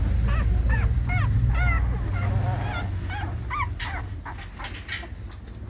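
Young American Staffordshire Terrier puppies squeaking and whimpering: a run of short squeaks that rise and fall, about two a second, thinning out to small clicks after about four seconds. A low rumble sits under them and fades.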